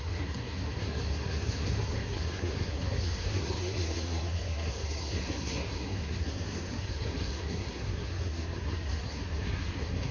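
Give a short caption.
Freight cars of a Florida East Coast Railway train rolling past: a steady, continuous rumble of steel wheels on the rails.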